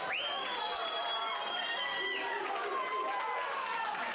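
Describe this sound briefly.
Small stadium crowd and players shouting and cheering.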